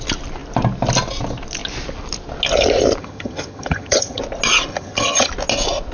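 Noodle soup being eaten from a large bowl: a spoon clinks against the bowl again and again, with soft eating sounds in between. In the second half the clinks come about every half second.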